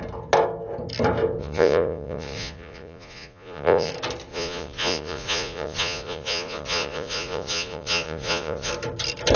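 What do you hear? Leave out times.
Socket ratchet wrench tightening the nut on a concrete anchor bolt in the floor of a steel safe: runs of quick clicks from the pawl as the handle swings back and forth.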